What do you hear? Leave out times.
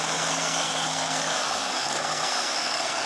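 LIAZ trial truck's diesel engine pulling under load through deep sand.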